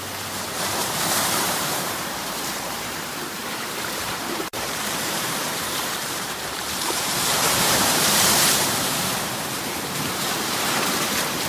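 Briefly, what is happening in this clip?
Sea waves breaking and washing over shoreline rocks.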